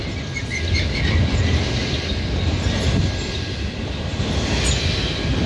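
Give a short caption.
Double-stack intermodal freight train's loaded well cars rolling past close by: a steady, loud rumble of steel wheels on the rails with clattering over the rail joints.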